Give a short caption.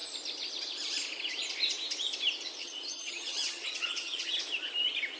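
A chorus of small songbirds chirping and singing: a dense run of quick, high chirps and short whistles that overlap without pause.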